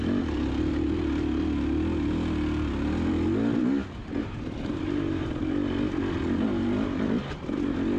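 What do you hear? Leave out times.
KTM 300 XC-W two-stroke single-cylinder dirt bike engine, revving up and down as the throttle is worked on and off over the trail.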